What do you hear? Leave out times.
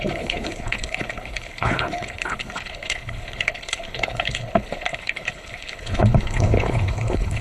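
Underwater sound heard through a GoPro housing.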